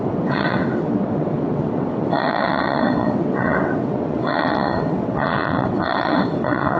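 A girl breathing in short, uneven gasps, about eight of them, coming closer together toward the end, over a faint steady hiss.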